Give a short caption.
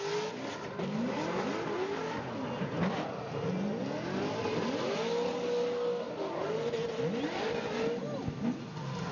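Drift cars' engines revving hard in quick rising sweeps, one after another, as the cars slide sideways.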